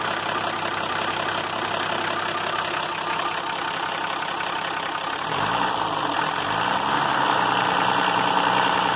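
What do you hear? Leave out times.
Volvo TD40 diesel engine idling steadily with a freshly repaired injector washer, running smoothly.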